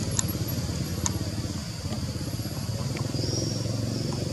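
Motorcycle engine running steadily with a low, rapidly pulsing rumble, with a couple of faint clicks about half a second and a second in.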